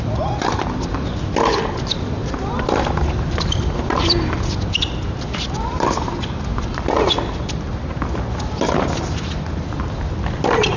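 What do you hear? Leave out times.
Tennis ball struck back and forth by rackets in a long baseline rally.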